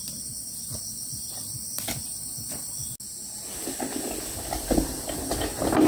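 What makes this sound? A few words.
knocking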